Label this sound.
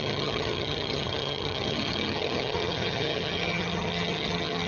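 scooter engine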